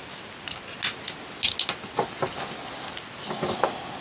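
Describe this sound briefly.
Scattered small clicks, scrapes and knocks of hands working a replacement electrical plug, its wires and a multi-tool on a metal tabletop.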